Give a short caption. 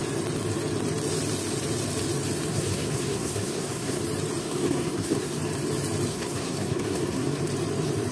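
Sliced onions sizzling in hot oil in a metal wok, being fried into beresta (browned fried onions) for biryani. The sizzle starts suddenly as the onions go in, with a metal spatula scraping and stirring them now and then.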